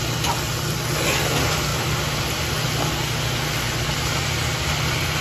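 Blanched green beans and garlic sautéing in a cast-iron pan, a steady sizzle, while a wooden spoon stirs them with a few light knocks.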